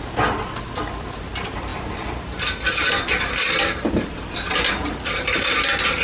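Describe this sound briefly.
American crow pecking and tugging at a plastic ring toy hung on a PVC perch pole, making bouts of rapid clicking and clattering with short pauses between.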